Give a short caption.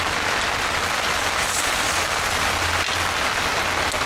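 Heavy, steady downpour of rain, with a few sharp clicks scattered through it.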